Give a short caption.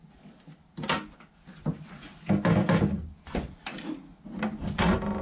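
Sharp knocks, clacks and rattles of the stiff panels of a YakAttack BlackPak kayak crate being handled, swung into place and fitted together.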